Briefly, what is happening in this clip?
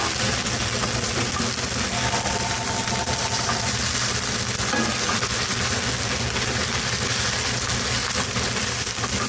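Fried rice with salmon sizzling in a hot skillet while it is tossed and stirred with a wooden spatula and a metal spoon: a steady frying hiss with occasional sharp clicks of the utensils against the pan.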